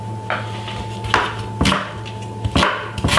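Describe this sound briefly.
Knife chopping white onion on a wooden cutting board.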